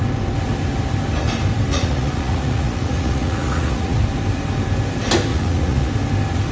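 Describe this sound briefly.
Steady low rumble of a commercial wok range, with a faint steady whine and about a dozen sharp metal clanks scattered through as a long metal utensil strikes and scrapes the woks.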